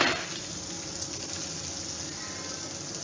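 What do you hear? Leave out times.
Pointed gourd pieces sizzling steadily as they fry in oil in a pan.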